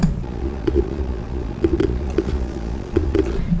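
A handful of faint, irregularly spaced clicks from a computer mouse button as straight lines are drawn in a paint program, over a low steady room hum.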